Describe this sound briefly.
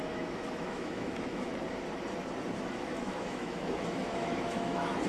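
Shinano Railway electric train heard from inside the carriage while running, with a steady rumble and a motor whine made of several tones that slowly rise in pitch as it gathers speed.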